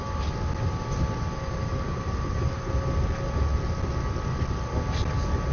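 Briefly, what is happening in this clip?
Cabin sound of a Walt Disney World monorail train running along the beam: a steady low rumble with a steady electric whine over it, and a few faint clicks.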